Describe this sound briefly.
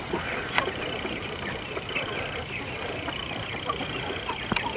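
Chickens clucking and chicks peeping in a dirt yard, many short scattered calls, over a steady high trill in the background.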